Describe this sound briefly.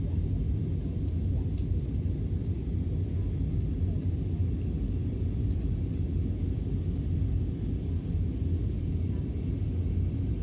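Steady low rumble of an airliner's engines and rushing air, heard from inside the passenger cabin.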